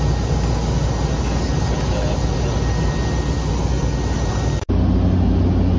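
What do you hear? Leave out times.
Engine and propeller drone of a small high-wing propeller plane, heard inside the cabin: a loud, steady noise with a deep hum.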